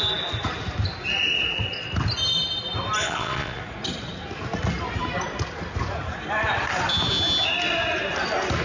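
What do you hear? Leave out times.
Indoor volleyball play on a hardwood gym court.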